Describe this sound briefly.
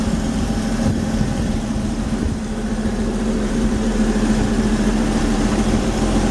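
Freshly reassembled Chevrolet inline six-cylinder engine in a Chevy II Nova, running at a steady idle.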